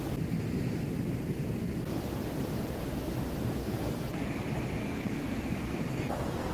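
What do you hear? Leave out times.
Loud, steady rushing of a waterfall.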